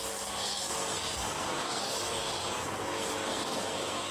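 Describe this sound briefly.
Outdoor ambience dominated by a steady engine drone whose several pitched tones shift slowly up and down.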